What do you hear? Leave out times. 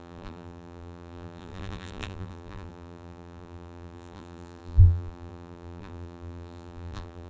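Scattered light clicks and knocks of kitchen things being handled.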